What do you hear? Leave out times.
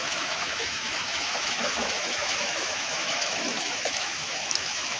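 Small hail falling steadily, a constant hiss with a few faint ticks.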